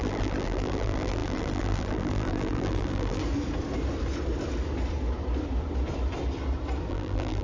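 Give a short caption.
A light-engine consist of diesel locomotives passing and moving away: the engines rumble and the steel wheels click over rail joints. The sound stays loud and steady.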